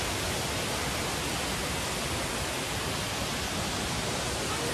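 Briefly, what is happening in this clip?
Steady rush of a waterfall, water pouring down rock cascades into a pool.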